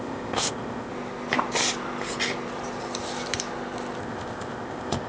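Bulb-type desoldering iron sucking solder off a circuit board's pins: a few short hissing, squishy puffs from the rubber bulb being released and squeezed, then a sharp click near the end.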